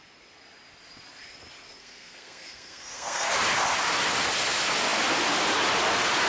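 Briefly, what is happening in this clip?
Carrier jet fighters running their engines up to full power on the catapult.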